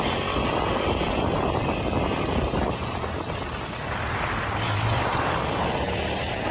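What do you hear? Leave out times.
Sport motorcycle engines at speed, revving up again and again through the gears, with wind rushing over the microphone. The bikes are a 2022 Yamaha R7 being ridden on its rear wheel and the motorcycle that follows it.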